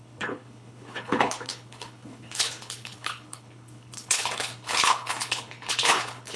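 Crinkly foil wrapper of a hockey card pack rustling and tearing as the pack is opened, in a run of irregular bursts over the second half. A single light knock comes about half a second in.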